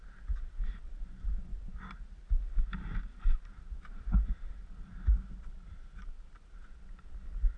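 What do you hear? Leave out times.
Irregular low thumping and rumble of wind and movement on a body-worn action camera's microphone, mixed with scattered crunches and scrapes of skis and poles in snow.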